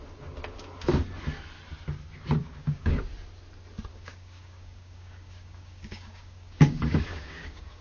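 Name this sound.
packaging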